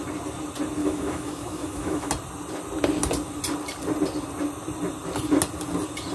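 Pot of chicken and green papaya soup boiling on the stove: irregular bubbling pops and clicks over a steady low hum, busiest around the middle, when the pot is stirred.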